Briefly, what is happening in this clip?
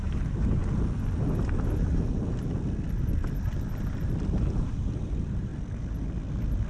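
Mountain bike descending a rough forest trail at speed: steady rumble and rattle of tyres and frame over dirt and rocks, with wind rushing on the microphone. It starts quieter.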